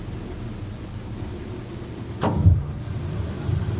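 A steady low hum, with one short spoken word about two seconds in.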